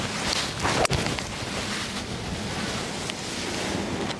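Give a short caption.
Steady wind noise on the microphone.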